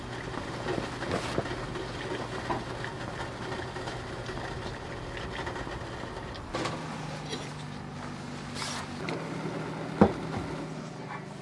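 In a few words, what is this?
appliance hum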